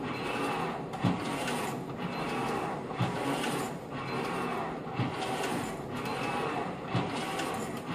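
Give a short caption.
Kayak ergometer worked hard at a fast stroke rate.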